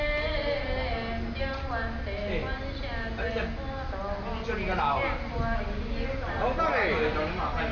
Ln., Sec., Zhongyang N. Rd., Beitou Dist. - Puja
Puja, Sony PCM D50 + Soundman OKM II